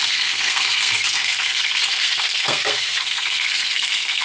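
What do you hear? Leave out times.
Battered chicken pieces deep-frying in hot oil in a wok: a steady sizzle with dense crackling of the bubbling oil.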